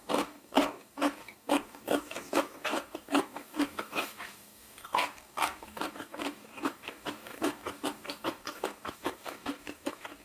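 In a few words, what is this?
chewing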